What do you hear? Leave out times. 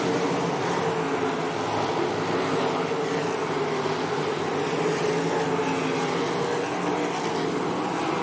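Several 305 sprint cars' V8 engines running hard around a dirt oval, blended into one continuous engine sound whose pitch wavers slightly as the cars circle the track.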